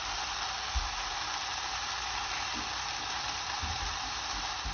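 Skewered chicken sizzling steadily under the closed lid of an electric contact grill, an even hiss with a faint low knock about a second in.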